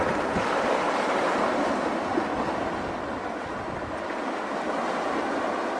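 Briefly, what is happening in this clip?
Sea waves breaking and washing over a rocky shore.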